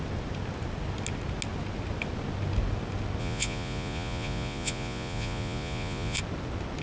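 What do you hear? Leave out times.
About eight short, sharp clicks at irregular intervals, picked up underwater, over a faint steady hiss.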